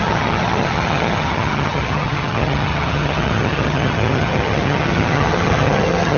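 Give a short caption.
Road traffic passing at night: several cars going by one after another, each a swell of tyre noise and low engine rumble that rises and fades.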